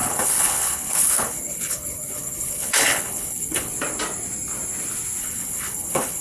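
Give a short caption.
Scattered light knocks and clatters of baking trays and pans being handled at the bakery racks.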